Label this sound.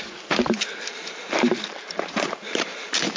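footsteps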